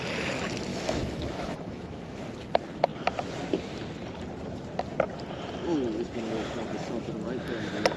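A heavy fishing magnet hits the river with a splash at the start, followed by water and wind noise that settles after a couple of seconds. Then comes the quieter rustle of the wet rope being hauled back in hand over hand, with a few sharp clicks.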